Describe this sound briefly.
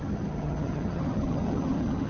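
Steady high-pitched whine.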